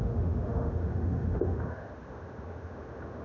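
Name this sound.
wind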